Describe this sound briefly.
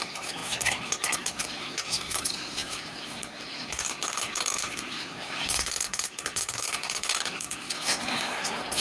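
Steel mason's trowel scraping and tapping on clay bricks and wet mortar.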